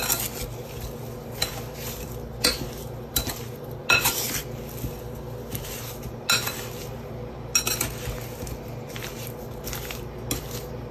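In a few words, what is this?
spoon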